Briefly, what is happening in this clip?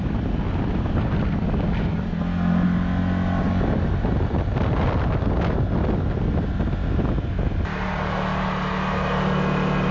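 Side-by-side UTV engine running steadily at trail speed.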